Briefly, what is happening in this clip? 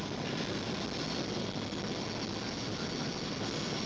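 Steady cabin noise of a Boeing 737 airliner on its landing approach: jet engines and rushing airflow heard from inside the cabin, with a faint steady whine above the low rumble.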